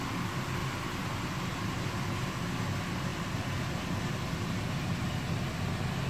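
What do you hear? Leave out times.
Steady rushing noise inside the cabin of a 2015 Nissan X-Trail with its four-cylinder engine running.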